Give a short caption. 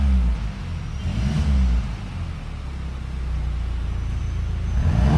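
Mercedes-Benz C300 (W205) 2.0-litre turbocharged four-cylinder revved in short blips at a standstill through an Armytrix valved exhaust. The first five blips come with the exhaust in its quieter 'neighbor mode'.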